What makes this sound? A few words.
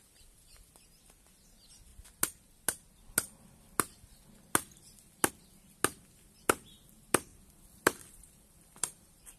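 hoe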